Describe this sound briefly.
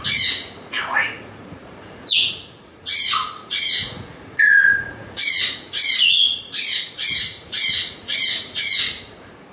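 African grey parrot squawking: a string of short, harsh calls.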